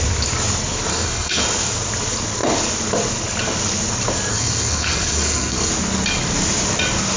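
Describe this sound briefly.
A spatula stirring thick chili sambal cooking in a stainless steel pot, over a steady sizzle.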